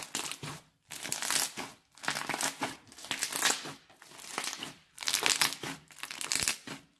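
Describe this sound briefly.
Hands squeezing and stretching glossy slime studded with small coloured beads, giving crackly, crinkling squishes.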